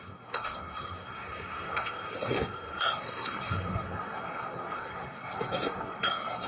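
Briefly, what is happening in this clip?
Cutlery and dishes clinking: a dozen or so scattered sharp clinks.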